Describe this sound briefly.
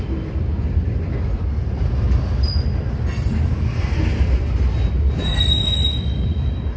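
Freight train cars, mostly covered hoppers, rolling past at close range.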